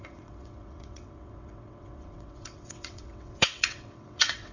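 Taurus G2C pistol being field-stripped by hand: a few faint ticks, then three sharp clacks of metal and polymer, two close together and one about half a second later, as the slide is worked off the frame.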